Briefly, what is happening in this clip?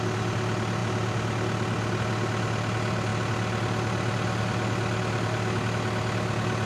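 Cat E-series mini excavator's engine running steadily under hydraulic load, with the auxiliary circuit in continuous flow working the hydraulic thumb.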